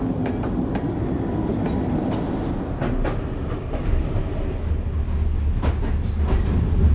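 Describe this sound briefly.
Passenger train running on the rails.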